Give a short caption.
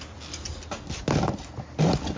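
Irregular metal clanks, knocks and rattles, with scraping in between, as parts of an old Whirlpool belt-drive washer's cabinet and mechanism are worked on with hands and tools during dismantling. Clothing rubs close to the microphone.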